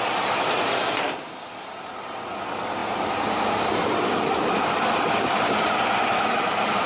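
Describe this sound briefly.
Ingersoll Rand 12/235 portable air compressor running on its Cummins QSL-9 six-cylinder diesel, a loud steady rush of air and engine noise.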